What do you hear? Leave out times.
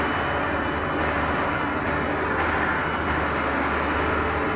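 Heavy rotator tow truck's diesel engine running steadily to power the boom and winch as it lifts a car.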